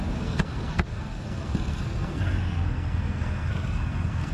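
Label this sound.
meat chopping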